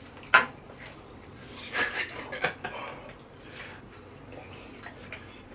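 Tableware clinking on a plate as people eat takoyaki: a sharp clink about half a second in, a short run of clatter around one and a half to two and a half seconds in, then a few faint light taps.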